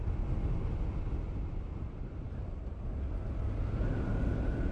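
Honda NC 750X parallel-twin engine running and wind rushing over the rider's helmet microphone while the motorcycle slows from about 70 km/h. A faint steady high tone comes in near the end.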